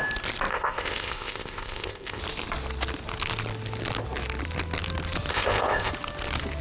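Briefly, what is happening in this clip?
Clear plastic bag crinkling and rustling as it is handled with gloved hands.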